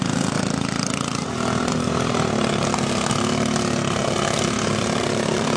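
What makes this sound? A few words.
lawn tractor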